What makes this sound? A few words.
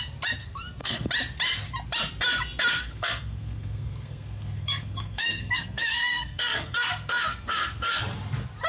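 dog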